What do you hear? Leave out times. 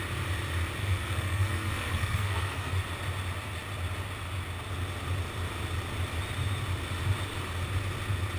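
Go-kart engine running steadily under way, heard close up from a camera mounted on the kart.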